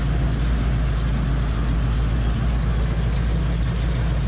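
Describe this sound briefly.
Tractor engine running steadily inside the cab while pulling a SIPMA PS 1312 Power Cut round baler baling hay.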